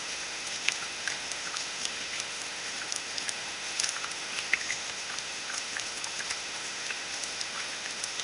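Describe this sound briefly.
Steady rain falling on wet grass and a puddle: an even hiss dotted throughout with many small, sharp drop taps.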